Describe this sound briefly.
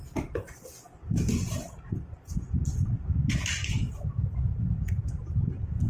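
Slate pencils clicking and clattering against one another as a hand sorts through a loose pile of them, in scattered sharp knocks over a low rumble.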